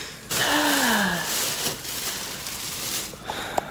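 A woman's breathy, disappointed sigh-groan, falling in pitch, starting about half a second in and lasting about a second, over the rustle of the phone's microphone against her clothing; a single click near the end.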